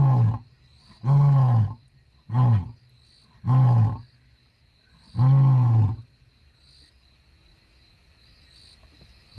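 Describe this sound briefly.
Male lion roaring.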